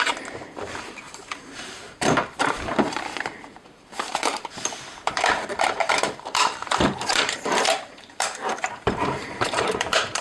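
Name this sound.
movie camera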